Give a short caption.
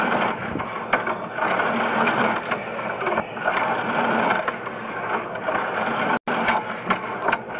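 Sewer inspection camera's push cable being fed down the line in strokes.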